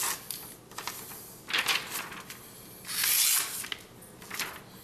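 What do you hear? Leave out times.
A freshly stropped, convex-edged Horton knife slicing through a sheet of paper in several strokes, each a short hissing rasp.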